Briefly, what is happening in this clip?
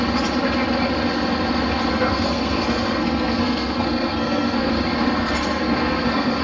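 Diesel engine of a Hino Blue Ribbon RC monocoque bus running steadily, heard as an even, pitched drone with low rumble.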